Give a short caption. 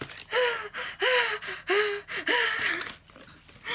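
Cardboard mailer box being handled and opened, with rustling and crinkling of the packing.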